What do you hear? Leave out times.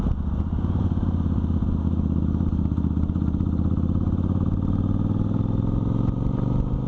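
Motorcycle engine accelerating.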